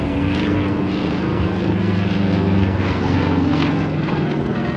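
Yak-50's nine-cylinder Vedeneyev M-14 air-cooled radial engine and propeller droning steadily as the aerobatic plane dives.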